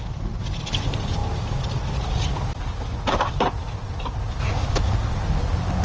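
Scattered light clicks and taps of plastic engine-bay parts being handled and fitted, with a small cluster of sharper knocks about three seconds in, over a low steady hum.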